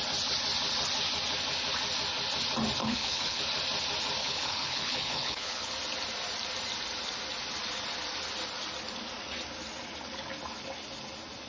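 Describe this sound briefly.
Beef and tomato-onion masala sizzling in a nonstick wok as a wooden spoon stirs it, the spoon knocking against the pan now and then; the sizzle slowly dies down.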